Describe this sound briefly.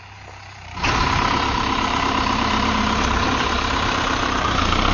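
A faint distant engine hum.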